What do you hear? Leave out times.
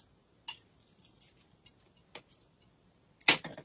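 Chopsticks and ceramic bowls clinking and tapping now and then as noodles are lifted and dished from a large porcelain bowl into two small bowls.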